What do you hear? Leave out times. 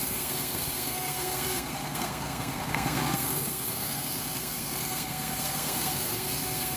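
Homemade engine-driven bandsaw mill running steadily while ripping teak boards, the engine chugging evenly underneath the blade's cutting noise.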